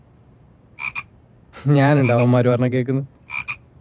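A man's long, drawn-out vocal sound held on one steady pitch, with two short chirps just before it and two more just after it.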